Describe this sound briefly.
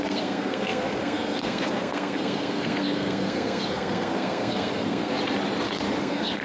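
Footsteps on gravel, with scattered bird chirps and a steady low hum behind them.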